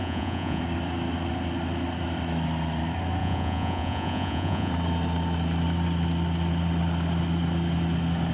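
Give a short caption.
Bobcat MT85 walk-behind mini track loader's diesel engine running steadily as the machine drives on its rubber tracks, its note shifting slightly a few times.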